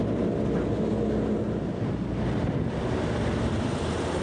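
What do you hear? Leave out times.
Steady mechanical drone of diesel engines and deck machinery at a fishing quay, from the boat hoisting its catch and from lorries.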